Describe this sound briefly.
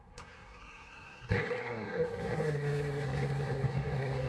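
Ferrari F12berlinetta's 6.3-litre V12 on a cold start.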